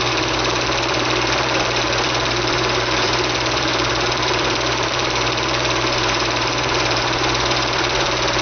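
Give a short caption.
Super 8 film projector running, a steady mechanical whirr with a constant low hum.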